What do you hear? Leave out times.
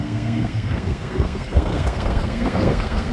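Off-road racing buggy's engine pulling hard.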